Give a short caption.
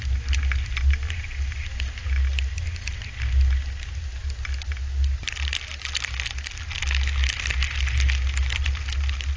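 Canada geese honking as a flock comes in.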